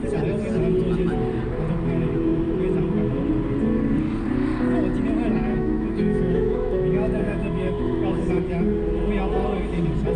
Taipei - anti–nuclear
anti–nuclear power, in front of the Plaza, Broadcast sound and traffic noise, Sony PCM D50 + Soundman OKM II